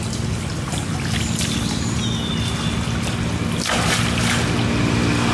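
Light splashing and trickling water as crab-eating macaques swim through floodwater, over a steady low hum, with one sudden louder splash-like noise about three seconds in.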